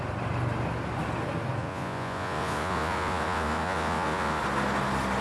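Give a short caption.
Diesel engine of a Finnish Dm7 'Lättähattu' railcar running steadily at idle.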